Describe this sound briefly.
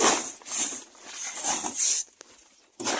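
Plastic tarpaulin rustling and crinkling in short irregular bursts.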